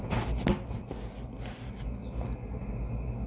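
Handling noise from a phone held right at the microphone: a few light taps and rubs of fingers on it, with one sharp click about half a second in.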